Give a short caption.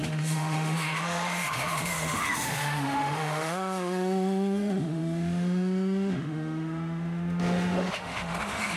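Turbocharged four-cylinder rally cars accelerating hard through a corner, one a Citroën C3 WRC. The engine note climbs and drops in steps with quick gear changes, over tyre noise on the tarmac. There are three passes.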